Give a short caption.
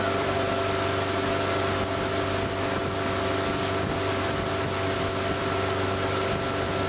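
Tow boat's motor running steadily at speed, a constant drone over the rush of water and wind.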